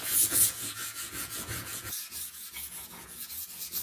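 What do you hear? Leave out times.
A hand rubbing a rusty steel knife blade with a cloth in quick back-and-forth strokes, cleaning the metal. It comes in two long bouts with a quiet pause between them.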